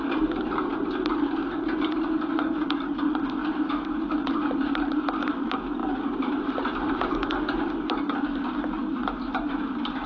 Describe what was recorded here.
Here in this desertic land, there's an enclosure, where farmers put dead bodies as sheeps or cows. As this, vultures can eat. I began to record the fence with contact microphones, but a strong snow began to fall, with an atrocious cold wind. The sound ? It just makes something weird I didn't want to erase, as it was so strange to be with dead bodies in a so desertic and hostile place...